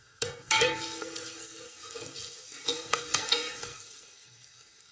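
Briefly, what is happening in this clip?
Minced garlic sizzling in hot oil in an enamel pot, with a utensil stirring and clicking against the pot.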